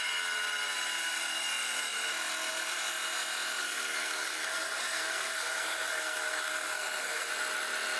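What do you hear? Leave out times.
Wet tile saw with a 7-inch diamond blade cutting through a rock.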